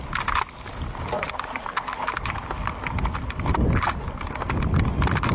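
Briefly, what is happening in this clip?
Mountain bike ridden on a paved track, heard through a helmet-mounted action camera.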